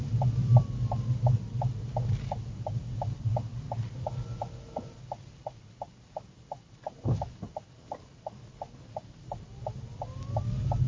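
A car's turn indicator ticking steadily, about three ticks a second, as the car signals a right turn. Low engine and road hum from inside the cabin fades about halfway through as the car slows, and there is one soft thump in the quieter stretch.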